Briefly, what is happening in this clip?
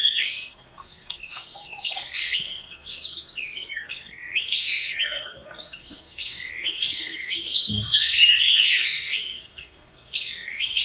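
Wild birds chirping and calling continuously in many short, irregular notes, over a steady high-pitched drone of insects.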